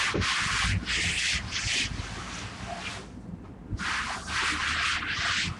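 Cloth being scrubbed by hand across a laminate floor in quick back-and-forth strokes: a run of about five strokes, a pause of over a second, then about four more.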